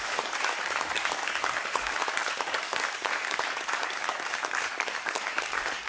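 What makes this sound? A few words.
crowd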